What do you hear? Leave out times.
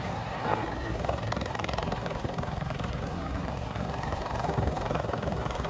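Bell 412EP twin-turbine helicopter approaching, hovering low and settling onto a helipad, its four-bladed main rotor and engines running steadily.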